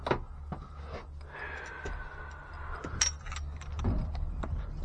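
Metal hand tools and wire hooks clinking and rattling on a van's shelving. A drawn-out, slightly falling squeak comes about one and a half seconds in, then a sharp click, all over a steady low rumble.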